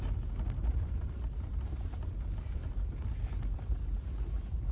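Cabin noise of a vehicle driving on a snowy track: a loud, steady low rumble of engine and tyres, with a few small knocks and rattles from the rough road.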